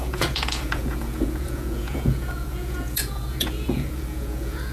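Plastic building-block toy pieces clicking and knocking as they are handled: a few scattered sharp clicks and a duller knock about halfway through.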